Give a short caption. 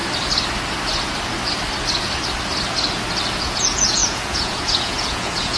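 Small birds chirping in short, high, irregular chirps over a steady background hiss.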